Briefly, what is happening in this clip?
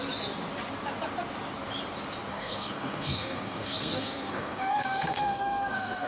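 Steady high drone of summer cicadas throughout.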